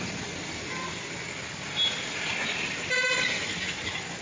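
A vehicle horn honks once, briefly, a little over two and a half seconds in, over steady background noise.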